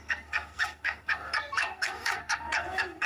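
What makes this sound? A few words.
francolin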